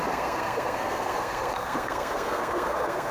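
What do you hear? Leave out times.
Steady rush of river water churning through a water gate.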